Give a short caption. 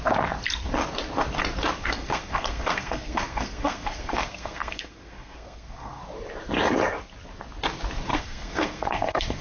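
Close-miked chewing and biting of cockle and spicy raw radish bibimbap and soft tofu stew: quick irregular crunches and wet mouth clicks, with brief pauses between mouthfuls.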